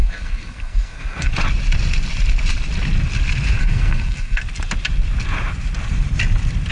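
Wind buffeting the microphone with a steady low rumble, and a few light clicks and knocks scattered through it.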